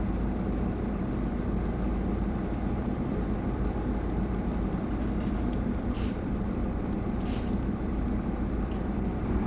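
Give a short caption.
Solaris Urbino 18 III articulated city bus's diesel engine idling steadily, with a few light clicks over the low rumble.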